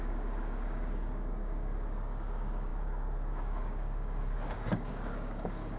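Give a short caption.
Steady low hum of a 2013 Ford Fiesta's 1.6-litre four-cylinder engine idling, heard from inside the cabin. In the later part there are scattered handling clicks and two sharp knocks close together.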